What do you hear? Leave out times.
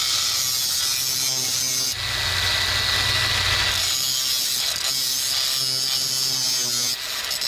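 Angle grinder running under load, grinding down the edges of a hole freshly bored in a metal plate: a steady whine that dips and changes as the disc bites.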